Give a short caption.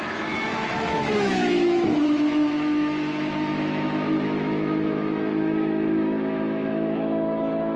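Lamborghini Essenza SCV12's naturally aspirated V12 on the track, very loud.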